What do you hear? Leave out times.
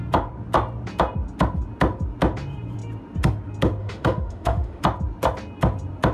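Wooden pestle pounding papaya leaves in a wooden mortar.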